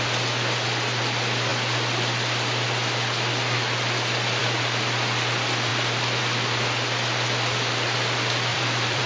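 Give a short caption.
Steady rain falling on a porch roof, an even unbroken hiss, with a constant low hum underneath.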